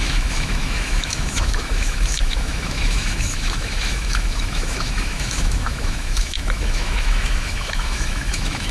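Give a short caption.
Wind buffeting the camera microphone in a steady low rumble, with water splashing and lapping against the kayak and paddle as an inflatable kayak is paddled across choppy water.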